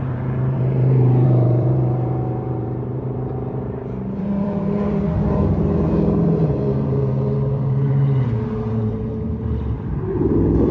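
Sports car engines accelerating away and passing one after another, their pitch climbing and falling through the gears, with a rising rev near the end.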